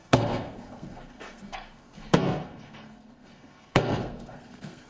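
Three blows of a long-handled hammer smashing into drywall, about two seconds apart, each a sudden crack that trails off as the broken board falls away.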